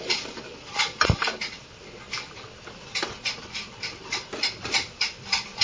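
Pot of chicken sinigang broth boiling, its bubbles popping in faint, irregular clicks that come faster toward the end, about four a second. A soft knock about a second in.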